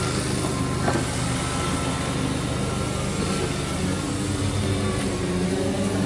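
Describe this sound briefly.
Ford F-550 Super Duty truck's engine idling steadily.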